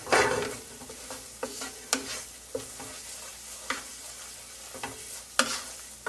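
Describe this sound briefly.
Wooden spatula stirring and scraping chopped onion and flour through butter in a nonstick frying pan, with sizzling under it: the flour being cooked on low heat for a roux. Irregular scrapes and taps against the pan.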